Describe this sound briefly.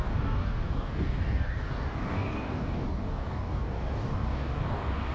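A car driving along city roads: steady road and engine noise with a low rumble.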